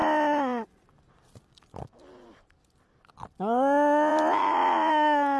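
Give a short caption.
Tabby-and-white cat meowing in long, drawn-out calls: the tail of one meow.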